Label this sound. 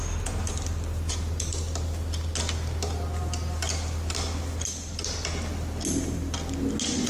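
metal fittings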